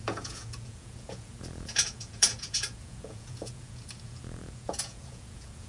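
Scattered light clicks and taps, about eight of them at uneven spacing, from small hardware being handled and set down on the table saw's metal table top during assembly, over a low steady hum.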